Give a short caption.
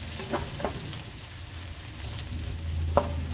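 Sliced onions sizzling in bacon fat in a metal wok, with steady frying hiss and occasional sharp clicks of a wooden spatula against the pan as they are stirred.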